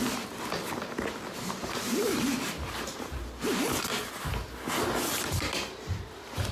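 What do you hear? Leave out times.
Fabric rustling and scattered plastic and metal clicks and knocks from a Bugaboo Fox bassinet frame being handled, its fabric cover pulled off the wire and the aluminium tubes moved.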